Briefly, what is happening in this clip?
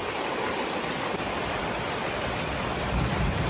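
Steady, dense hiss of heavy rain falling on rooftops.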